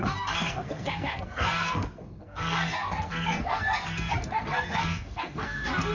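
Domestic hens squawking and clucking over and over, disturbed as they are caught from the coop, with a short lull about two seconds in.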